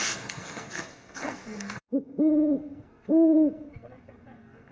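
A stretch of rustling noise, then, about two seconds in, an owl hooting twice, each hoot about half a second long with a slight rise and fall in pitch.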